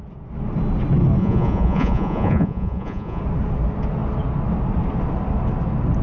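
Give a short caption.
Scania diesel engine running under load, heard from inside the cab, with horn toots.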